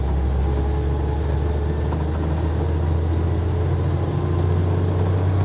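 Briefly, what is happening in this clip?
Dodge M37 truck's flathead straight-six engine pulling under hard acceleration, heard from inside the cab, its note slowly climbing.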